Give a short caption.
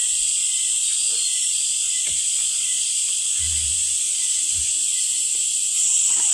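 A steady, high-pitched chorus of insects, crickets or cicadas, chirring outdoors.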